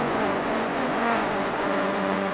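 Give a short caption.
Roar of a large rally crowd cheering and chanting, many voices whose pitch rises and falls over a dense wash of noise.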